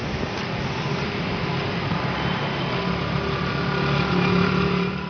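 Road traffic on a wet city street: a steady wash of engines and tyre noise with engine hum, growing a little louder about four seconds in, then cutting off suddenly.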